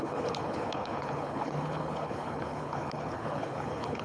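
Rain-swollen water rushing and churning as it spills over a small drop, a steady rush, with scattered sharp ticks of raindrops hitting the plastic bag over the microphone.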